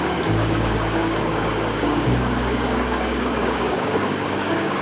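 Fast, swollen stream rushing and splashing down a rocky cascade in a steady, loud rush. Low held notes underneath step to a new pitch about every two seconds.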